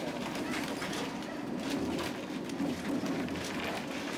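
Old Lisbon tram 28 tramcar running, heard from inside the car: a loud, steady clatter and rattle of the car and its wheels on the rails over a low rumble.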